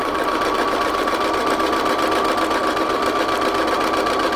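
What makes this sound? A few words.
sewing machine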